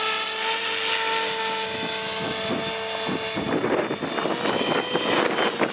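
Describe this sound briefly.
JR SuperVoyager E500 electric radio-controlled helicopter spooling up.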